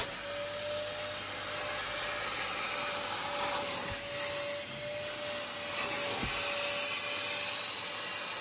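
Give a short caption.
Carpet-extraction wet vacuum running with a steady whine as its wide nozzle is drawn over damp car floor carpet.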